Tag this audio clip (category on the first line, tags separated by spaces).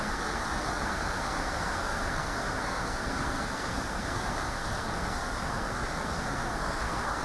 Soundscapes > Nature
phenological-recording soundscape sound-installation alice-holt-forest weather-data field-recording data-to-sound artistic-intervention nature natural-soundscape raspberry-pi Dendrophone modified-soundscape